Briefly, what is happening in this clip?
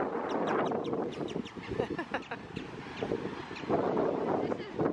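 Wind buffeting the microphone over the wash of surf.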